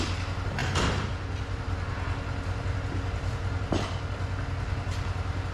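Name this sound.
calf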